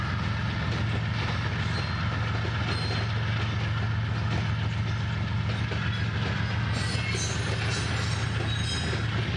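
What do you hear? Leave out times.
Canadian Pacific diesel locomotives running with a steady low engine drone as a locomotive consist rolls slowly past.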